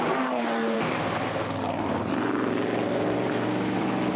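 Vintage racing car engines on track. One passing car's engine note drops as it goes by. After a short gap, another car's engine comes in and runs on at a steady, slightly rising pitch as it approaches.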